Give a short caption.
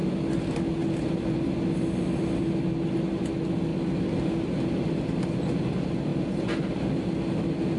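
Airbus A320 cabin noise over the wing while taxiing: the engines are at low power, giving a steady drone with a constant low hum and no rise of a takeoff run.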